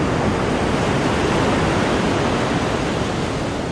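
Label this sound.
ocean surf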